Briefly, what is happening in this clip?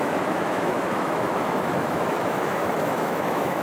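A small rocky stream rushing and cascading over stones, giving a steady wash of running water.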